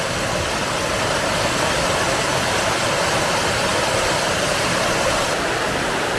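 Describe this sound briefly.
Small waterfall on a rocky woodland stream, water cascading over the rocks with a steady rushing.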